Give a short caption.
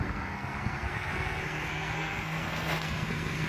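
A steady mechanical hum with a whirring hiss over it, from a running motor, growing slightly louder.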